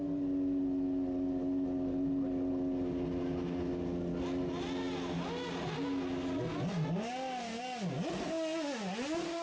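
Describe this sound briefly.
Maserati MC12 GT1 race car's V12 engine: a couple of quick throttle blips.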